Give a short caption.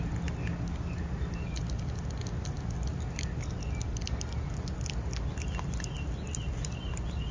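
Mexican prehensile-tailed porcupine chewing chunks of fruit and vegetables, with many crisp, irregular crunching clicks.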